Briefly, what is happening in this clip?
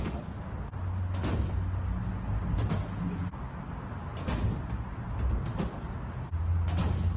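Skateboard on concrete.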